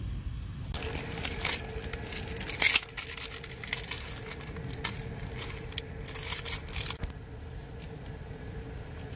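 Instant ramen seasoning sachets torn open, crinkled and shaken out over a pot of boiling water: a string of sharp crackly rustles for about six seconds, loudest about two and a half seconds in. A steady low rumble runs underneath.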